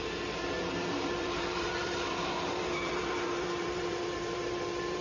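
A 4-axis CNC wood router's ATC spindle running with a steady whine over an even machine noise.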